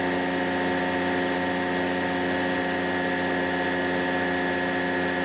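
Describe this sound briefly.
Rans Coyote ultralight's engine and propeller running steadily in level cruise, heard from inside the cockpit as an even, unchanging drone.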